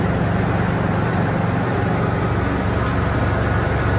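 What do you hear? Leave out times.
1993 Ford Bronco Eddie Bauer engine idling steadily, heard close up over the open engine bay while it warms up after a cold start.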